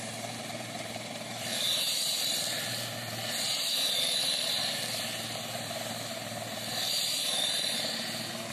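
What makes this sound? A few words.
concrete mixer truck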